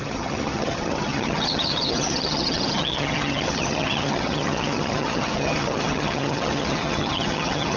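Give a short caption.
Flowing water rushing steadily.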